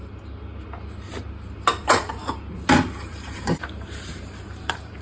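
A spoon clinking and scraping against bowls as pizza sauce is scraped out of a small bowl and a chicken and vegetable filling is stirred: a few sharp clinks, the loudest about two and three seconds in.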